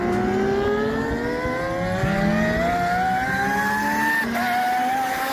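Mazda RX-7 drift car's engine revving up in one long, unbroken climb in pitch that keeps going well past where it seems it should stop. About four seconds in, the revs drop back slightly and then hold high.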